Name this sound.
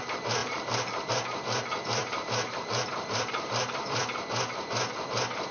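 brush-making machine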